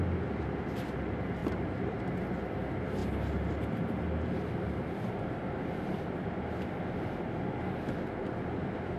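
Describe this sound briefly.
Diesel engine of an Isuzu Turquoise Euro 6 midibus idling steadily while the bus stands still.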